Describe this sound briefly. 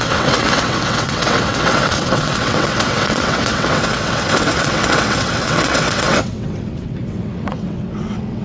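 Stick-welding arc crackling steadily as an 8010 electrode runs a hot pass on steel pipe.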